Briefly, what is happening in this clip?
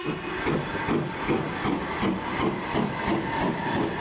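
LMS Ivatt 2MT 2-6-2 tank engine pulling away with a freight train: its exhaust beats start slow and quicken steadily over a constant hiss of steam.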